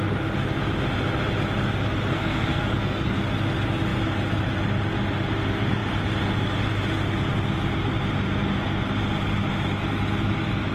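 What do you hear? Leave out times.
Claas Jaguar 850 self-propelled forage harvester running under load while chopping standing maize for silage, with the tractor hauling the silage trailer alongside. A loud, steady machine noise.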